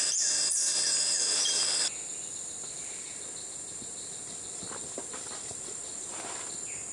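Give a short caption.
Rainforest insects holding a steady high-pitched drone.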